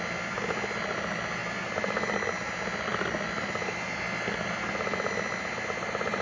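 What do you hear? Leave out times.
Betty Crocker electric hand mixer running at a steady speed, its twin beaters whipping cream and sugar in a glass bowl: a steady motor whine.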